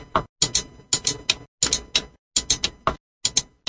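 Computer keyboard keystrokes: short sharp clicks in quick irregular runs of two or three, as line breaks are typed into a block of text.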